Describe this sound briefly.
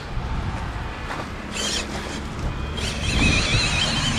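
1/12-scale MN Models RC crawler driving over loose gravel: its small electric motor and gears whine, the pitch rising and falling as the throttle changes, over the crunch of gravel under the tyres.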